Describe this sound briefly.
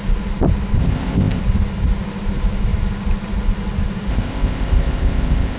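Steady low rumble of microphone background noise, like a computer fan, with a few faint clicks.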